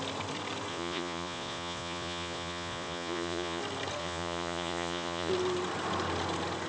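A thin stream of water pouring from a spout in a stone wall and splashing over a child's hands being rinsed under it: a steady hiss.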